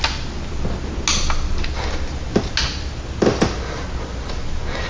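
A few scattered light clicks and taps of metal hand tools being handled over an engine, spaced irregularly about a second apart, over a faint steady low hum.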